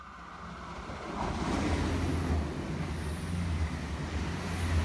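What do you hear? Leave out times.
Irish Rail Intercity Railcar (22000 Class diesel multiple unit) passing through the station at speed without stopping.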